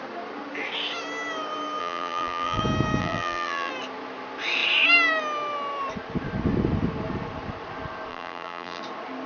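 Domestic cat yowling twice: a long drawn-out meow held steady and then falling at its end, then a louder, shorter one that slides down in pitch, each followed by a low rough rumble. It is an irritated cat talking back, which the owner calls rude and bad-tempered.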